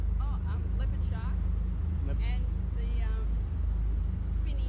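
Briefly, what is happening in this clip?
Steady low rumble of a boat under way at sea, its engine running with wind on the microphone; faint voices come and go over it.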